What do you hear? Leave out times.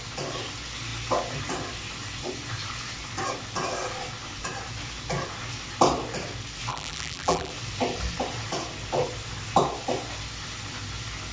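Chicken pieces sautéing in hot oil with garlic and onion in a wok on a gas stove, sizzling steadily, while a metal spatula clinks and scrapes against the wok as they are stirred.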